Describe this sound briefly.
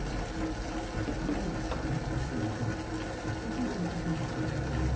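Famag Grilletta spiral dough mixer running steadily at low speed, its spiral hook turning a small batch of wet dough in the steel bowl, with a steady motor hum.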